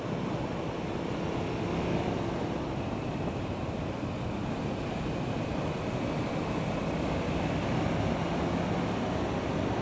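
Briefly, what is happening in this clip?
Motorcycle riding at about 50 mph: steady wind rush over the mounted camera's microphone, with the engine's hum underneath, its pitch drifting up and down a little.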